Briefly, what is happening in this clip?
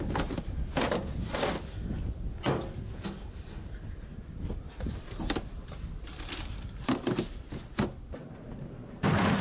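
Handling noise: irregular knocks and clatter of plastic pipe fittings and plastic tubs being picked up and set down.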